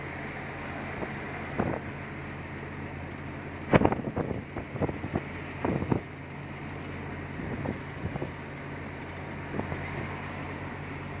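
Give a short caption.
Steady road and engine hum inside a moving car's cabin.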